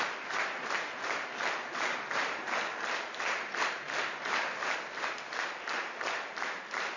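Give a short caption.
Concert-hall audience applauding.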